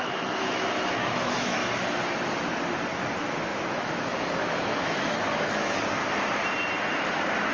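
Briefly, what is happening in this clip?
Steady road traffic noise, with a few brief vehicle horn toots.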